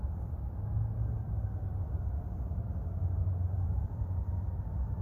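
Steady low rumble of outdoor background noise with a faint wavering tone above it.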